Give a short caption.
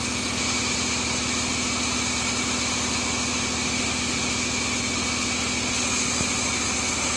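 Vertical band saw running steadily as teak boards are fed through the blade: a continuous motor hum with a high whine from the cutting.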